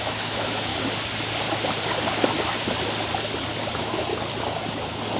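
Steady outdoor hiss of water-side ambience, with a faint steady low hum and a few faint ticks.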